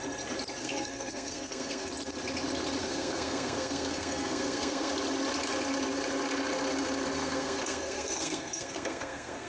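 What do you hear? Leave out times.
Benchtop drill press running and drilling through welded metal, its motor humming steadily while the bit cuts.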